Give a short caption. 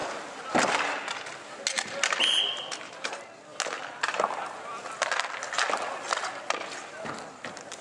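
Inline hockey in play on a concrete rink: skate wheels rolling and scraping, sticks clacking sharply against the puck, each other and the boards, and players' voices calling out.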